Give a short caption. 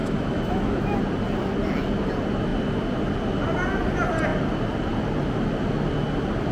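E6 Komachi Shinkansen train creeping slowly along the platform to couple with a waiting E5 Hayabusa, a steady running noise under the station roof.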